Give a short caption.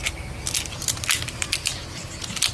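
Brittle shells of fresh tamarind pods cracking and crinkling as they are peeled apart by hand, a scatter of sharp, irregular snaps.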